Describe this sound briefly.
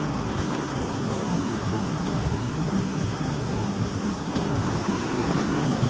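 Steady rushing of stream water over rocks at a rapid.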